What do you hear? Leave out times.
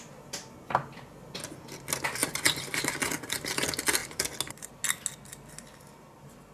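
A tiny plastic spoon stirring and scraping in a small plastic toy bowl, mixing Konapun powder and water into a gel.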